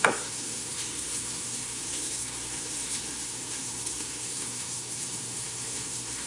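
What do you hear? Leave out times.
Onion and butter sizzling steadily in a frying pan over a steady low hum.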